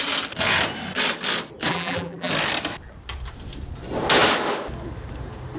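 Cordless power driver run in several short bursts as bolts are backed out of a steel shipping-crate frame, followed by a louder rush of noise about four seconds in.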